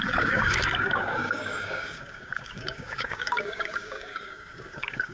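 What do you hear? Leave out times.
Scuba regulator breathing heard underwater.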